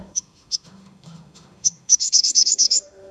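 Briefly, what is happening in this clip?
Sogon bird calling.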